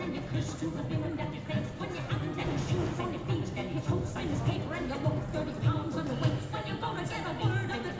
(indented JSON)
{
  "title": "Itsasargi Pasealekua, Donostia, Gipuzkoa, Espagne - JUST MONEY",
  "date": "2022-05-28 14:45:00",
  "description": "the amusement park\nZOOMH6",
  "latitude": "43.32",
  "longitude": "-2.01",
  "altitude": "163",
  "timezone": "Europe/Madrid"
}